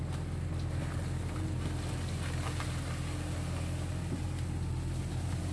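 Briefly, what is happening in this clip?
Kato crawler excavator's diesel engine running steadily.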